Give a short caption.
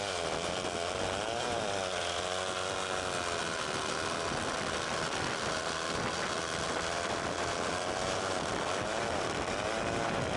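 Petrol chainsaw running and cutting through a tree trunk, its engine pitch rising and falling as the chain bites.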